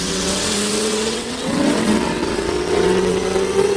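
Turbocharged Toyota 2JZ straight-six engine revving hard: its pitch climbs for about two seconds, drops, then climbs again, with a high whine rising alongside the first climb.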